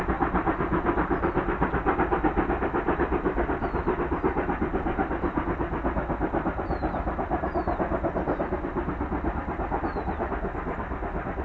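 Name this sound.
steam locomotive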